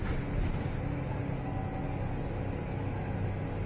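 Mercedes-Benz O530 Citaro city bus under way, heard inside the cabin over the ZF automatic gearbox: a steady low engine and driveline drone with road rumble. The drone drops to a lower pitch near the end.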